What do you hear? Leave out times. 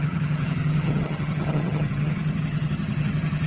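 Ducati Panigale V4's V4 engine idling steadily, with several brief drops in level.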